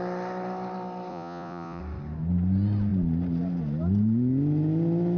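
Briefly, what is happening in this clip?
Can-Am side-by-side (SSV) buggy engines accelerating hard.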